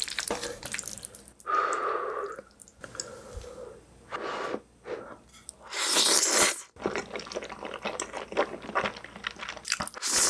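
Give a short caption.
Close-miked eating of creamy spaghetti.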